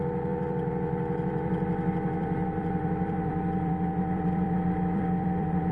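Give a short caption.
Powered parachute's engine and propeller running steadily in flight.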